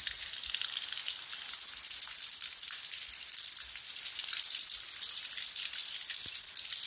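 Running water, a steady gushing hiss with many faint little ticks in it.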